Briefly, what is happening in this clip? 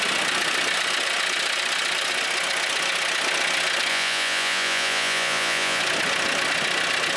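1955 International TD6 crawler's four-cylinder engine idling steadily.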